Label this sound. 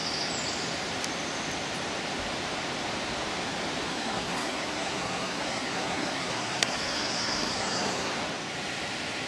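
river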